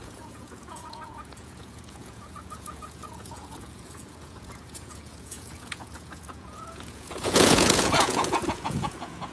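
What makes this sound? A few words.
rooster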